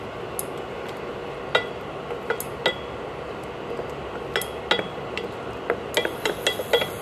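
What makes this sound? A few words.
spatula stirring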